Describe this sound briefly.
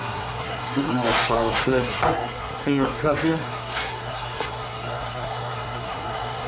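Small wood lathe running steadily.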